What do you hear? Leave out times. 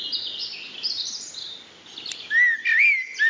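A bird singing.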